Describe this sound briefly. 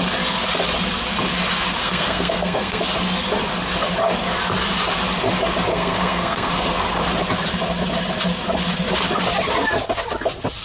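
Rice vermicelli sizzling as it is stir-fried in a non-stick wok, with a wooden spatula scraping and tapping against the pan in scattered clicks.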